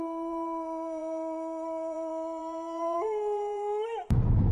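A single sustained pitched tone, held steady, then stepping up to a higher note about three seconds in and bending upward before it cuts off abruptly. A car's low road rumble takes over just before the end.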